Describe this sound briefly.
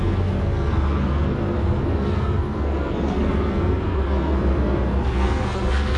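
Water jetting into a ship's ballast tank through a leak, a strong steady rush, over the steady low drone of the ship's machinery.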